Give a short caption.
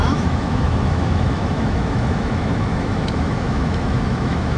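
Steady low road and engine noise heard inside a car's cabin as it rolls slowly along a street.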